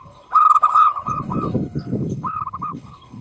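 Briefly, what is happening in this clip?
Zebra dove (perkutut) cooing.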